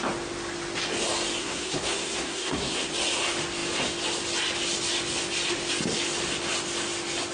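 Palette knife scraping and smearing oil paint across a stretched canvas in a series of short strokes, with one light knock about five and a half seconds in, over a faint steady hum.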